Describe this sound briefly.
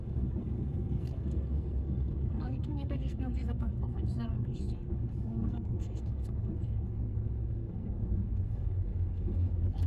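Toyota Hilux driving slowly, heard from inside the cab.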